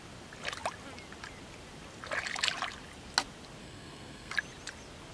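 Hands and feet working in shallow muddy water, giving a few short splashes and squelches. The busiest stretch is around two and a half seconds in, followed by a sharp click.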